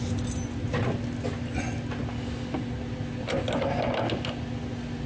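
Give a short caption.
Light metallic clinks and rattles of lathe tooling being handled and set up in the tool post.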